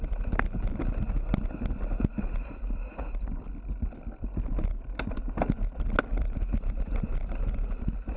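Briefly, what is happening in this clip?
Mountain bike being ridden over a rough trail, picked up by an action camera mounted on the bike or rider: steady wind rumble on the microphone with frequent rattles and knocks from the bike over bumps.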